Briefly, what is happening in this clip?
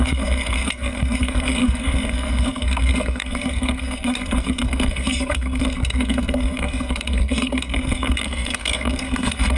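Wind rumble over a GoPro camera riding on a mountain bike, with frequent rattling knocks as the bike and mount jolt over a bumpy dirt and grass trail.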